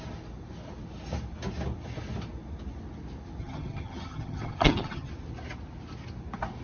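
Kitchen handling knocks as a foam egg carton is fetched and handled: a few light clicks and knocks, then one sharp knock about five seconds in and a smaller click near the end, over a low steady hum.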